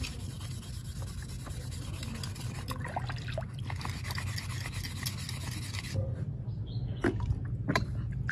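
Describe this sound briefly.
Wet sandpaper scrubbing back and forth on the rusty metal parts of an old hydraulic jack, with water dripping and sloshing.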